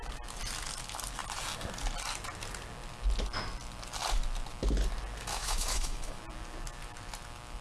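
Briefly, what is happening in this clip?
Foil wrapper of a 2022 Bowman Baseball jumbo card pack being torn open and crinkled by gloved hands, in several bursts, with a few low bumps of handling.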